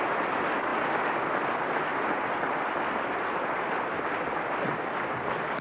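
A large hall full of people applauding in a dense, steady ovation. It starts abruptly and cuts off suddenly at the end.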